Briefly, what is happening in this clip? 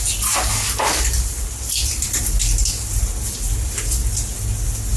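Ketchup being squeezed from a squeeze bottle onto toast in a frying pan.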